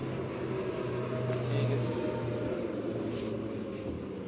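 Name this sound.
car engine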